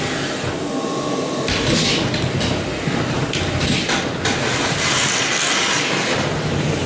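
Industrial textile vacuum cleaner running with a steady hum while its metal suction tube draws in loose textile fibres. Rushing swells of hiss come as the nozzle plunges into the pile, the strongest about one and a half seconds in and again around four and a half to five and a half seconds in, with a few short knocks in between.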